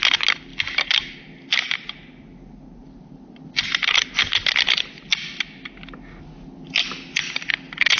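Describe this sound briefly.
Deer rattling antlers clashed and ground together in short bouts, a quick series of sharp clacks and ticks with pauses between, imitating two bucks sparring to call in a buck.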